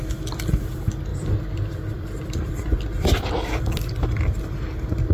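Precision screwdriver turning a tiny Phillips screw into a plastic key fob case, with faint scratching and a couple of short clicks from handling the fob, about two and a half seconds in and near the end.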